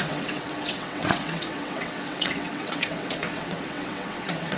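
Soft splashing, squishing and dripping of whey as gloved hands press sulguni cheese curds together into one mass in a stainless steel pan. A few small clicks and splashes are scattered through it.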